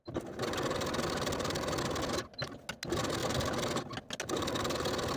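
Janome Skyline computerized sewing machine running steadily as it stitches along a fabric edge, stopping briefly a few times as the fabric is turned and guided.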